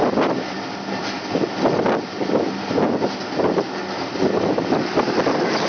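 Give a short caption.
Passenger train running across a bridge, heard from its open window: a loud steady rush of train noise and wind on the microphone, broken by many irregular clatters and buffets.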